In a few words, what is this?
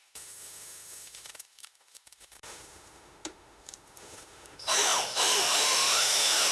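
power drill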